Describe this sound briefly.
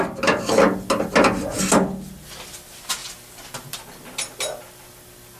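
Metal lathe clacking and clicking as its chuck comes to a stop.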